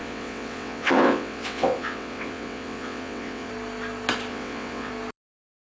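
A small steel three-jaw lathe chuck set down on a cardboard-covered table with one knock about half a second in, then a few light clicks as a small tool is handled, over a steady electrical hum. The sound cuts off abruptly about a second before the end.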